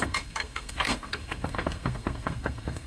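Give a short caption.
Wood fire crackling in a plastered masonry stove, with sharp, irregular snaps throughout, and metal clinks as the small cast-iron firebox door is handled.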